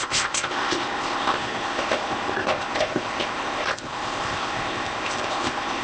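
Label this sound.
ratchet wrench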